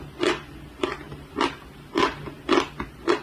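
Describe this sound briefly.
Close-up chewing of a mouthful of dry chalk bar.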